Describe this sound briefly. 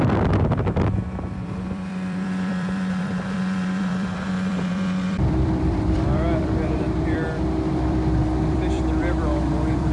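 Motorboat engine running under way, holding steady pitches that step up or down a few times, with wind buffeting the microphone.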